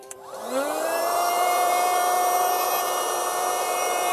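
Handheld electric air pump switched on about half a second in: its motor whines quickly up to speed and then runs at a steady pitch as it blows into the valve of an inflatable pillow.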